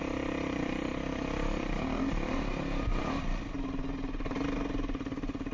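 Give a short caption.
Dirt bike engine running under a rider's throttle, heard from a camera on the bike.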